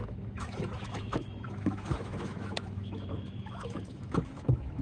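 A boat motor humming steadily, under scattered knocks and clunks, with one loud thump near the end.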